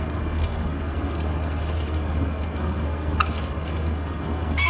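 Indian ringneck parakeet giving short warbling calls, one right at the start and another about four and a half seconds in, with a single light click about half a second in, over a steady low hum.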